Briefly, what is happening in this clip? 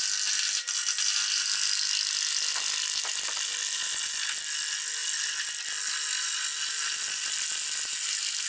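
Turning tool cutting a spinning cedar log blank on a wood lathe, roughing it round: a loud, steady hiss of the cut.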